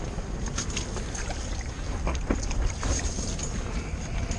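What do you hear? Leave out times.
Wind buffeting an insulated ice-fishing shelter and the microphone: a steady low rumble, with scattered light clicks and rustles from handling a fish at the ice hole.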